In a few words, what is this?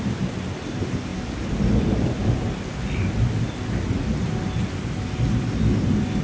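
thunder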